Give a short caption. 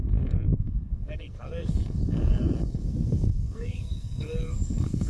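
Sheep bleating a few times, the calls wavering in pitch, over wind rumbling on the microphone. A plastic bag rustles as it is handled.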